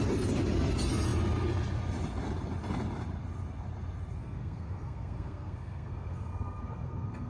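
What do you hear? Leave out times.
Amtrak Downeaster passenger train passing close by at speed.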